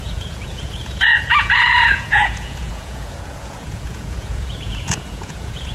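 A red junglefowl rooster crows once, a short broken crow of about a second and a half, starting a little over a second in.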